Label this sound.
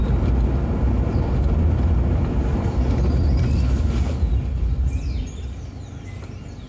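traffic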